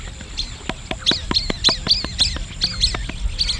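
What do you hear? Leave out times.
Hands patting and pressing flatbread dough on a floured wooden board: soft, irregular pats.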